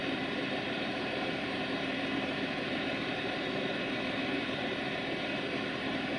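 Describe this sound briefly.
Steady drone of a diesel railway engine idling close by, with a constant low hum that does not change.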